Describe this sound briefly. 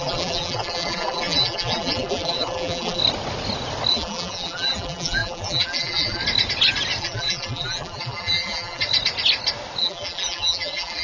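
Outdoor wildlife chorus.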